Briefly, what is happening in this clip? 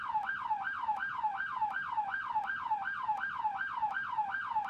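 American police yelp siren, slow version.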